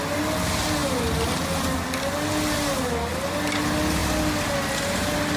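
Cat 308 E2 CR mini excavator running with a hydraulic stump grinder attachment grinding a tree stump into wood chips. A steady whine dips and recovers in pitch several times over the engine's low drone, with a few sharp clicks.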